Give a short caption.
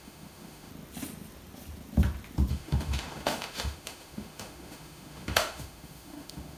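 A Bengal kitten's paws scampering and pouncing on a hardwood floor while it plays with a wand toy: scattered soft thumps and sharp taps and clicks at irregular moments.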